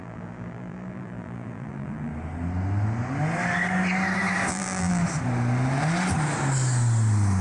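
Turbocharged 2003 Saab 9-3 four-cylinder, fitted with a Mitsubishi TD04 turbo, pulling hard as the car drives up and past. The engine note grows louder and climbs in pitch over several seconds, dips briefly, then falls away, loudest near the end.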